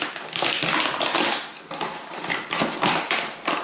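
Foil freeze-dried food pouch being torn and pulled open in the hands, a run of irregular crinkling rustles.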